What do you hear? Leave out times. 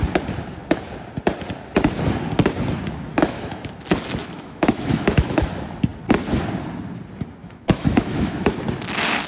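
Fireworks display.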